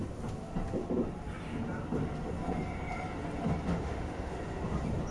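Shin-Keisei 8800 series electric train running, heard from inside the cab: a steady rumble of wheels on rails with clacks over the rail joints, and one sharper knock about three and a half seconds in.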